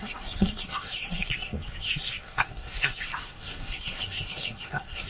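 A group of young chickens peeping continuously: a steady stream of short, high-pitched cheeps overlapping one another.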